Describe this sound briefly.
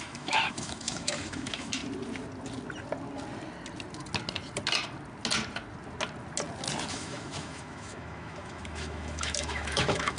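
Young Cochin chickens pecking at a feed dish.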